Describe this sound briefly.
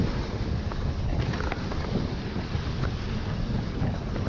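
Wind buffeting the microphone of a camera on a downhill mountain bike at speed, with frequent sharp clatters and rattles as the tyres and bike hit the rough trail.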